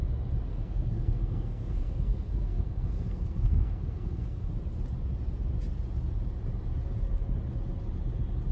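Steady low rumble of a car driving, heard from inside the cabin: engine and tyres running on a wet road.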